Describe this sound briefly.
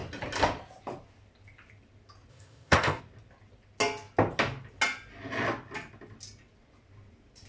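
Kitchenware clattering: dishes and utensils knocked together and set down in several spells of clicks and knocks.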